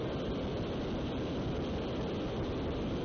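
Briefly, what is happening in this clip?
Steady wind rush on the microphone of a motorcycle at highway speed, about 130 km/h, with the Yamaha Tracer's engine and tyre noise running evenly underneath.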